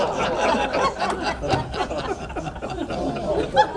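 An audience laughing and chuckling, many voices at once.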